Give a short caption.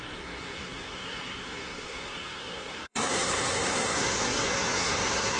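Heavy rain and rushing floodwater make a loud, even hiss in a flooded street. It comes after a much quieter stretch of faint background noise with a few high chirps.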